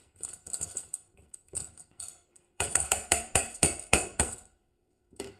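Utensil stirring and beating a thick egg-yolk mixture in a stainless steel bowl, scraping and clinking against the metal. Light scrapes at first, then a quick run of strokes, about five a second, for nearly two seconds midway.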